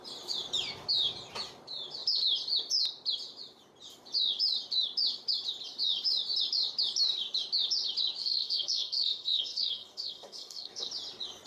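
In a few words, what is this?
white-eye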